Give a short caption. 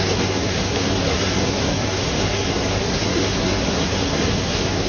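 Mooney M20J 201's four-cylinder Lycoming IO-360 engine and propeller running steadily in flight, heard inside the cockpit as a constant drone with a hiss of airflow over the cabin.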